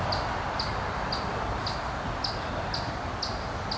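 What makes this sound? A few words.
insect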